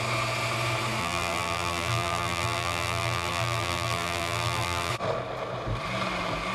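Countertop blender running steadily, grinding cooked tomatoes, chiles, onion and garlic into salsa. About five seconds in it breaks off briefly and the motor comes back up to speed, its pitch dipping and then rising.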